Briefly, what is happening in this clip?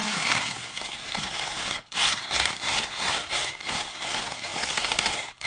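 Power drill running in bursts as an extended Forstner bit bores through the corroded battery remains packed inside an old Maglite's aluminium barrel, with short pauses and a few knocks between the runs.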